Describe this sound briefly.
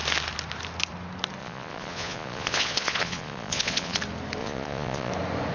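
Footsteps crunching through dry leaves and debris.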